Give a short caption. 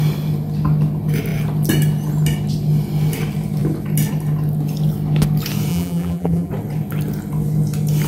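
Eating from a plate: a fork clinking and scraping on the plate and chewing, in scattered small clicks, over a steady low hum.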